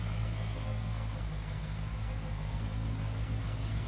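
Chevrolet 348 big-block V8 with tri-power carburetors idling steadily, heard close over the open engine bay.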